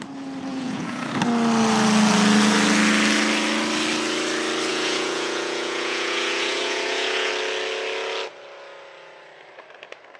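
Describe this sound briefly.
Auto Union Type C's supercharged V16 racing engine accelerating hard as the car passes.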